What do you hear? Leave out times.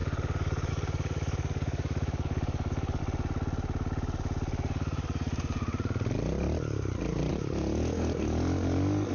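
Trials motorcycle engine running close to the helmet camera, ticking over steadily with throttle blips.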